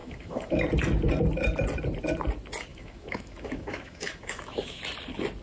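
Close-up chewing and biting of a pulled pork burger and chips, with small crunches and short mouth clicks. The fullest, loudest chewing comes from about a half to two seconds in.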